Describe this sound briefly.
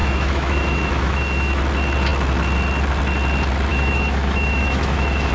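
Kubota KX080-3 excavator's diesel engine running steadily as the machine tracks across gravel.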